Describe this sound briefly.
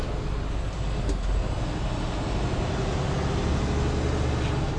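Semi-truck's diesel engine running with a steady low rumble, with a few faint clicks.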